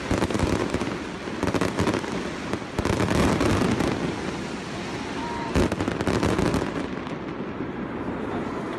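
Stage pyrotechnics crackling and popping rapidly over crowd noise, with a few louder bangs about a half, three and a half and five and a half seconds in.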